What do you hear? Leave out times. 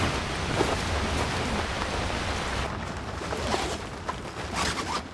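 Heavy rain beating on a tent's flysheet with a low rumble of thunder.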